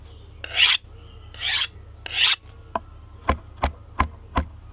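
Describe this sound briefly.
Five rasping scrapes.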